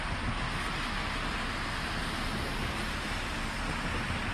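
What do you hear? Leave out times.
Downtown traffic on wet, slushy streets: a steady hiss of tyres on wet pavement that swells several times as cars pass.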